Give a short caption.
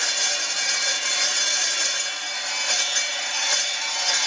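Miter saw with its universal motor run on DC through a speed controller, its blade cutting through steel.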